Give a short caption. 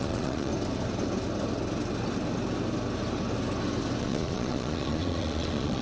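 John Deere Z225 zero-turn riding mower's 17.5 horsepower Briggs & Stratton engine running steadily with the cutting blades engaged, mowing grass.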